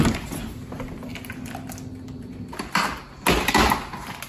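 Handling a Samsung French-door refrigerator's door and its flipper assembly: a few sharp plastic knocks and clicks, the loudest near the end.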